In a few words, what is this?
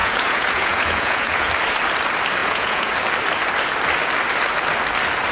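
applause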